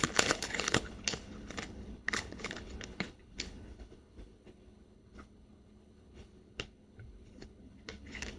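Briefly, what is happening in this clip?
A foil trading-card pack being torn open.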